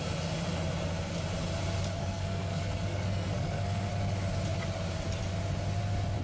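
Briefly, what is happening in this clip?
Claas tractor's diesel engine running steadily under load as it pulls a direct seed drill through grass ley.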